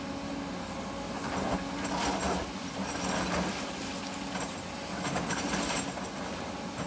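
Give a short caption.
Heavy diesel earth-moving machinery at work, a crawler excavator and a Komatsu D85EX bulldozer: a steady engine drone with intermittent metallic clanks and scrapes of bucket and steel tracks on rock, the clanking heaviest in a cluster past the two-thirds mark.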